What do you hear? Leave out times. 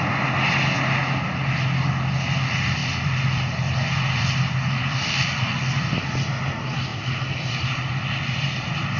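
ATR 72 twin-turboprop airliner's engines and propellers running with a steady drone and a hum of steady pitched tones as the plane taxis and rolls along the runway.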